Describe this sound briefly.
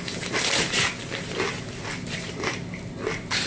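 Chewing and crunching of a slightly stale Paqui One Chip tortilla chip: a run of short, crisp crunches.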